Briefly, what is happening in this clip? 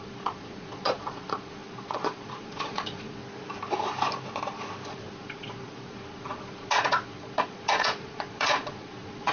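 Dull hobby knife blade cutting and scraping into a plastic model kit part, giving scattered small clicks and ticks.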